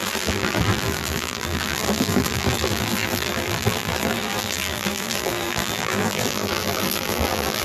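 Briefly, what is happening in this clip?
Live crabs being tipped from a woven sack into a plastic barrel: a dense crackling clatter of shells and legs scraping against each other and the plastic, with the rustle of the sack.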